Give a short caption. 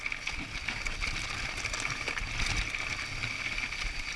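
Mountain bike rolling down a rocky trail: a low rumble with rattles and sharp knocks as the wheels go over stones, over a steady high-pitched buzz.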